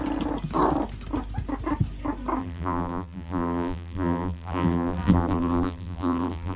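Meerkat growling in short, rough, repeated bursts while guarding a food scrap. A single sharp knock comes a little past halfway.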